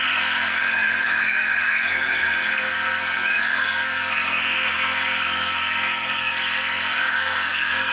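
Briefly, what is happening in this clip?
Backpack power sprayer's small engine running steadily while the lance nozzle sprays pesticide mist.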